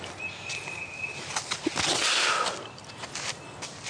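A disc golfer's forehand drive off a concrete tee pad: a short rush of scuffing noise about two seconds in as the throw is made.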